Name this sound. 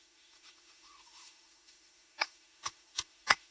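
food chopping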